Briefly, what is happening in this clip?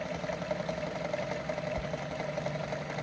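Brother Pacesetter Super Deluxe sewing machine running steadily, sewing a short straight stitch through denim.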